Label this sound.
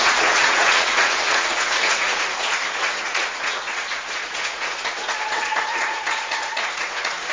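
applause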